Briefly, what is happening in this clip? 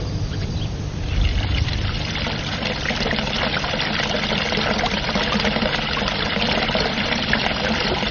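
Water pouring in a steady stream from a fountain spout and splashing into the pool below.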